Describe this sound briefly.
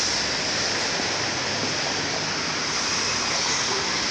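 Steady city street noise heard through a phone microphone: an even hiss of passing traffic and wind.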